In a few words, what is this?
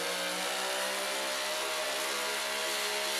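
truck engine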